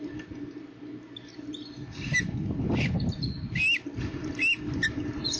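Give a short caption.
Eagles calling at the nest.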